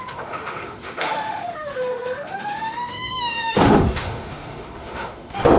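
Wooden interior door creaking open: a long hinge squeal that falls and then rises in pitch, followed by two loud thuds about two seconds apart as it is pushed open and handled.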